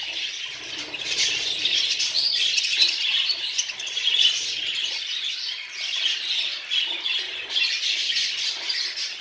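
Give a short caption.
A flock of budgerigars chattering and warbling continuously, a dense mix of chirps and squawks, with occasional wing flutters as birds shift around the cage.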